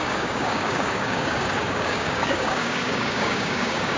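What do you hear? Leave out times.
Steady rush of running water, an even noise that holds at one level throughout.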